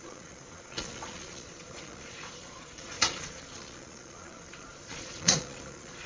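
Kitchen clatter: sharp knocks and clicks of utensils or cupboards, a couple spaced out and then four in quick succession near the end.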